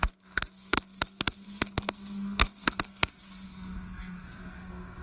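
Firecrackers going off: about a dozen sharp, irregular bangs over some three seconds, starting just under half a second in, over a steady low hum.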